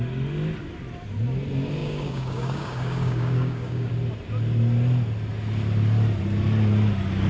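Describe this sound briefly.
Off-road 4x4's engine revving up and down again and again as it drives over a dirt competition track. It grows louder as the vehicle approaches and passes close by.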